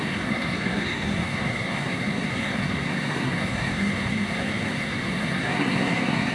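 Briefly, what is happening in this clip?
Gas camp stove burner hissing steadily under a pot of chicken broth that is bubbling at a boil, with a few light knocks.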